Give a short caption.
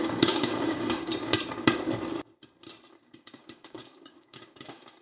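Whirley Pop stovetop popcorn popper being hand-cranked, its gear and stirring arm rattling and clicking in the aluminium pot.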